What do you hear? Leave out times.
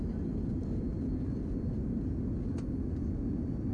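Steady rumble and rush of an Airbus A330-200 in flight, heard from inside the passenger cabin: engine and airflow noise holding level throughout.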